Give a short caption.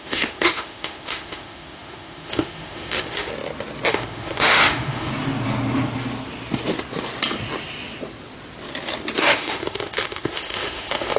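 Rubber balloon being handled on a wooden table: scattered taps, rubbing and crinkling.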